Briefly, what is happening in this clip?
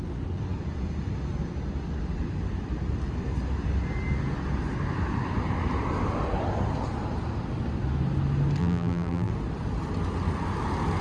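Road traffic on a city avenue: cars passing in waves, swelling louder several times, with a heavier engine rumble in the latter half.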